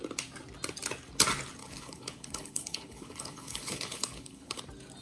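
Close-up crunching and chewing of a crisp snack, irregular sharp crunches with one loud crunch about one and a half seconds in.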